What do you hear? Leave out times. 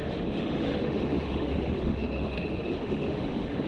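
Steady rumbling wind noise on the microphone with water moving along the side of a fishing boat.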